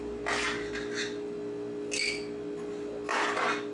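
Metal spoon scraping and scooping half-frozen milk in a metal pot and filling an aluminum milkshake cup: a few short scrapes and clinks, one with a brief ring about two seconds in.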